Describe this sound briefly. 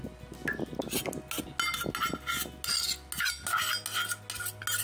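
Steel utensils clinking and scraping against a stainless steel bowl as mutton gravy is poured onto beaten eggs and onions.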